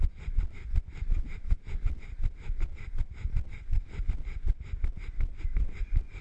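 A runner's footfalls on pavement, about three a second, each jolting the handheld camera, over a steady low rumble on the microphone.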